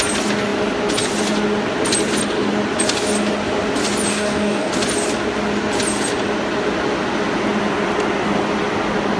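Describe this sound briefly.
Pouch-bag sticker labelling machine running with a steady mechanical hum and a constant low tone.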